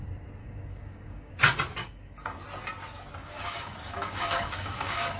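A sharp knock against a metal pot about one and a half seconds in, then a metal ladle stirring milk and butter in the pot, scraping and clinking against its sides.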